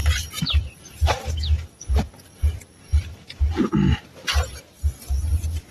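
A hand hoe striking and scraping loose soil in a series of short strokes, pulling earth back into a planting hole. A brief low grunt-like sound comes about four seconds in, with faint bird chirps behind.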